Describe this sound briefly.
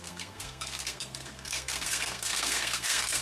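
Clear plastic bag crinkling as it is handled and pulled open by hand.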